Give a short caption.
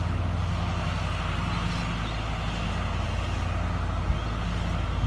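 John Deere tractor's diesel engine running steadily while pulling a rear-mounted mower across grass. It makes a low drone that swells and eases a few times as the tractor moves.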